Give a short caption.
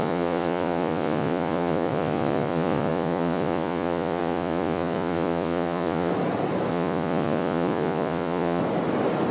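Loud, steady din of a container ship's engine room: the running slow-speed two-stroke MAN B&W main diesel engine and auxiliary machinery, an even rushing noise with a faint steady hum under it.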